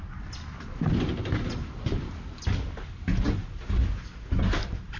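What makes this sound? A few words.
mower engine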